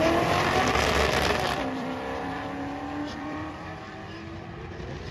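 A car engine accelerating, its note climbing in pitch, then settling into a steady, slightly falling note that grows fainter.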